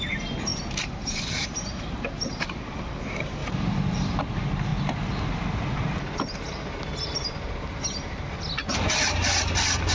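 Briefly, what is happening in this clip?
Hand-cranked gola ice-shaving machine shaving a block of ice.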